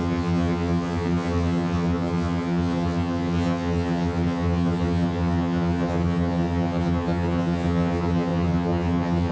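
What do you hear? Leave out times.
Strong wind rumbling on the microphone over rough, breaking sea: a steady, dense noise. A faint low hum runs underneath, swelling and fading.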